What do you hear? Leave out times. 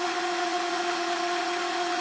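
Zitrek cordless drill running at high speed with a steady whine, its chuck spinning a small permanent-magnet motor from a citrus juicer that is being driven as a generator.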